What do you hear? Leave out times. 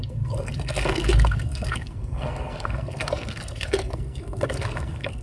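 Hands squeezing and kneading wet sand in a plastic tub of muddy water.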